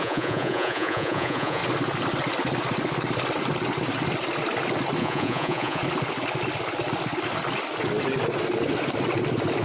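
Steady rush of stream water flowing.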